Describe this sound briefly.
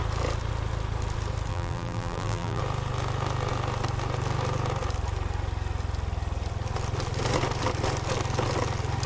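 Small motorcycle engine running under way, a steady low drone whose pitch shifts to a new level a few times as the rider changes speed.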